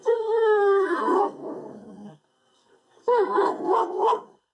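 Boxer-type dog howling with its head thrown back, answering when asked if it wants food. It gives a drawn-out, slightly falling "woo" of about two seconds, then a shorter, wavering howl about three seconds in.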